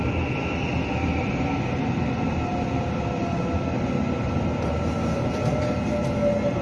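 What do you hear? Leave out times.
Seoul Subway Line 4 train heard from inside the car, running and slowing as it pulls along the platform into its terminal station.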